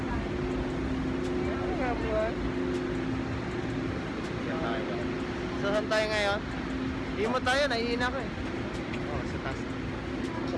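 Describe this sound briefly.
Busy railway station noise.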